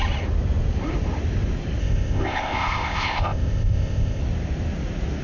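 Fishing reel being cranked in three short bursts of whirring as a hooked snook is reeled in, over a steady low rumble of wind on the microphone.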